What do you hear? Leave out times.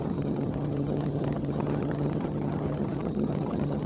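Steady rushing of wind over the microphone and an iceboat's runners on black ice at speed.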